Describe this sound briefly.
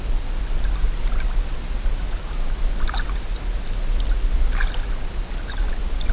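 River water sloshing and lapping around a camera held at the surface during a swim: irregular small splashes and drips over a steady low rumble.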